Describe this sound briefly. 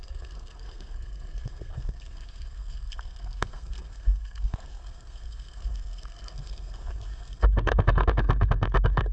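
Underwater ambience recorded by a submerged camera: a steady low rumble with faint scattered clicking.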